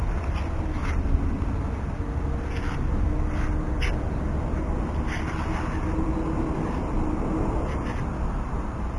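Steady low outdoor rumble with a faint hum held for most of the time, and a few soft clicks scattered through it.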